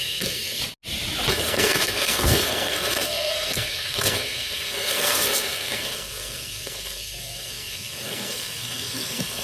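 Elephant grass stalks being chopped with a machete: several sharp cuts with rustling leaves in the first half, the loudest about two seconds in, over a steady high hiss.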